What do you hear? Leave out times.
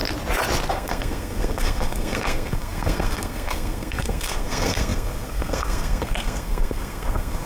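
Close-up biting and chewing of a crisp, crumb-coated pastry, with frequent short crunches and crackles of the crust between quieter chewing.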